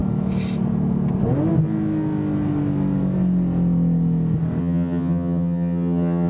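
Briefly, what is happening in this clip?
Nissan 370Z's 3.7-litre V6 through a Fast Intentions exhaust with carbon-fibre resonators and non-resonated high-flow cats, heard from inside the cabin. It drones steadily at cruise.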